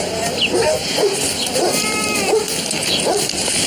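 Spanish goat crying out in short, repeated bleats, about two a second, with one longer cry halfway through, as it is held down and its throat is cut.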